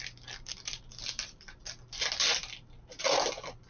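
Foil wrapper of a Pokémon card booster pack being torn and crinkled by hand, in a few short rustling bursts, the loudest near the end.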